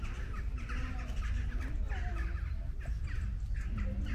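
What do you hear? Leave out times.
Birds chattering and calling continually.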